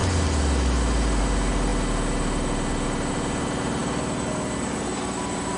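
Samsung WF80F5E0W4W front-loading washing machine in its final spin with a badly unbalanced load, the cabinet shaking violently. A loud, steady mechanical running with fast low pulsing; a deep hum drops in pitch over the first two seconds, then holds low.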